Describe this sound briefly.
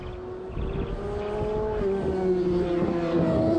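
A car engine running hard.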